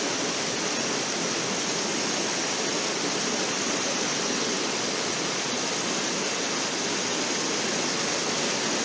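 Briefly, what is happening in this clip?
Air-bubble onion washing machine running: water churning and bubbling hard in its stainless tank as air is blown through it, with rinse water spraying from the nozzle bars over the conveyor. A steady rushing noise that does not change.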